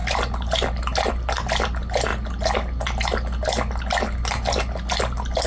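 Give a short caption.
A Jindo-mix dog lapping water from a stainless steel bowl in quick, even laps.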